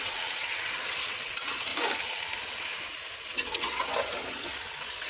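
Mutton, onion and yogurt masala frying in a steel pressure cooker, sizzling steadily as a spoon stirs it, with a few scrapes of the spoon against the pot.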